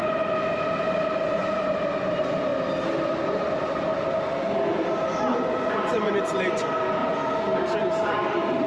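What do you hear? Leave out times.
Electric S-Bahn commuter train pulling into an underground station.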